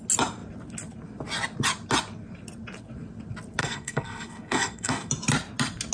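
Metal cutlery clinking and scraping against a plate as food is cut up, in a run of sharp clicks with a quiet pause of about a second and a half in the middle.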